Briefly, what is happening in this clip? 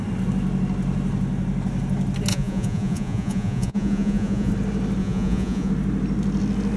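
Car engine and road noise heard from inside the cabin while driving slowly.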